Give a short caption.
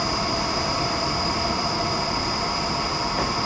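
CNC wood lathe running: a steady machine hum with a constant high whine.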